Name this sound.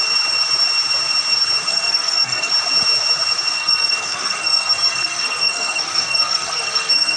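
stream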